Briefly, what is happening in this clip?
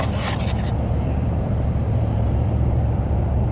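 Steady rumble of an RC rock crawler driving over rock, heard from a camera mounted on the truck.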